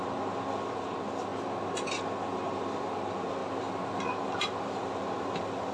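Milk tea boiling in a pan on the stove: a steady hiss and hum, with a few faint ticks and a light clink about four and a half seconds in.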